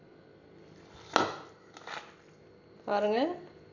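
A metal spoon knocking against a steel mixing bowl while tossing spice-coated cauliflower florets: one sharp clack with a brief ring about one and a half seconds in, then a couple of lighter clinks.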